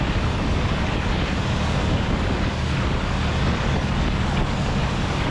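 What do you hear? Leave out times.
Saen Saep canal express boat under way: its diesel engine running at a steady pitch, with water rushing past the hull and wind buffeting the microphone.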